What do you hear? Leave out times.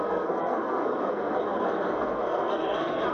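Steady road and tyre noise with engine drone inside a moving car's cabin, picked up by a dashcam.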